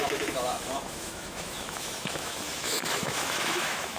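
People's voices in the first second, with a quick run of sharp clicks just after the start and a couple of single knocks later on.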